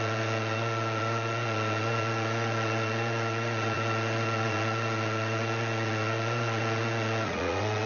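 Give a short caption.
Small petrol engine of a farm machine running at high revs.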